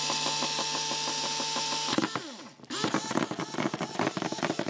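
LEGO Power Functions M motor running with a steady electric whine. About two seconds in it winds down, then starts up again with a rougher, rattling sound as its polarity switch is moved.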